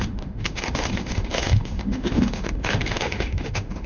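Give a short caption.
Clear plastic zip-lock bag being handled and pulled open, with irregular crinkling and rustling of the thin plastic throughout.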